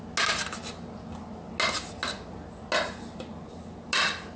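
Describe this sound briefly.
Sharp, irregular clicks and knocks of a spatula against a mixing bowl as banana bread batter is scraped out into a loaf pan, about ten strokes with pauses between them.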